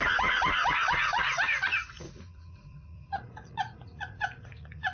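A man laughing hysterically: a loud burst of laughter for about two seconds, then, after a brief lull, a quieter run of short, rhythmic laughs.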